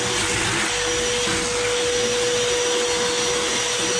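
An electric motor running steadily, giving a constant, even whine over a hiss, with no hammering or cutting strokes.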